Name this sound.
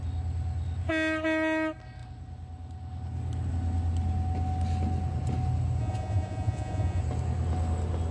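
diesel locomotive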